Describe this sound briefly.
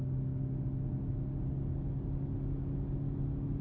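Car engine droning steadily while driving, over road rumble, just after a carbon-cleaning treatment and described as really smooth running.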